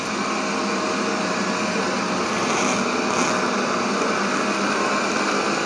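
360 S7 robot vacuum cleaner running in standard suction mode: a steady whirring hiss from its suction fan, with a low hum under it.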